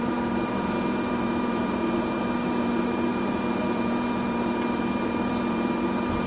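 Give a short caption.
Steady hum of a pipe-bending machine running at rest, holding several even tones.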